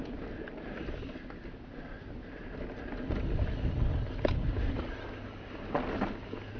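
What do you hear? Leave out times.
Mountain bike riding fast down a dirt singletrack: steady tyre and frame rattle.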